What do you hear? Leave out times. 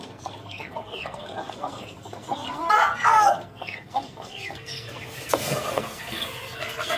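Aseel roosters clucking.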